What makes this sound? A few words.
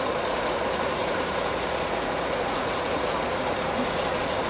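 dump truck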